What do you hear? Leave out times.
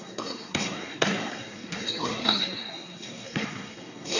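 Basketball game sounds: a basketball bouncing on a court floor in irregular knocks.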